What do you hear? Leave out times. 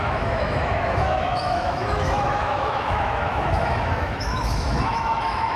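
Gym crowd voices and a basketball bouncing on the court.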